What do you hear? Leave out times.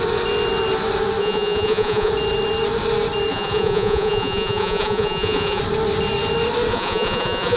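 ZMR250 racing quadcopter's 2300 kV brushless motors and 5-inch propellers whining steadily, recorded on board, pitch wavering with throttle in fast low flight.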